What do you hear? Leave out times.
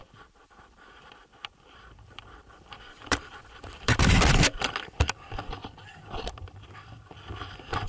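Knocks and clicks of paraglider harness fittings and a camera mount being jostled during a tandem takeoff run, with wind buffeting the microphone.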